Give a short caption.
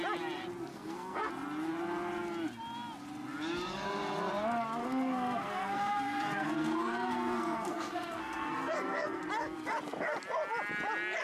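A mob of calves, Hereford and black, bawling constantly while being driven.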